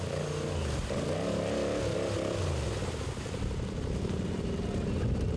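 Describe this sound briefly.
ATV engine revving hard.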